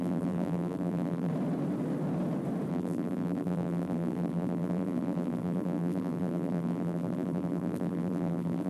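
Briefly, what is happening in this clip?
Jet airliner engines spooling up to takeoff thrust, heard from inside the cabin.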